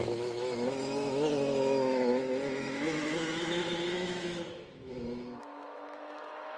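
Lancia Stratos rally car's Ferrari Dino V6 running hard at high revs, its pitch rising and falling with the throttle. About five seconds in it drops away to a fainter, thinner engine note.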